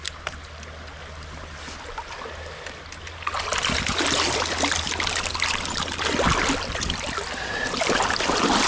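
Hooked brown trout thrashing and splashing at the surface of a shallow creek, starting about three and a half seconds in and growing louder as it is drawn into a landing net. Before that, only the quieter steady rush of the creek.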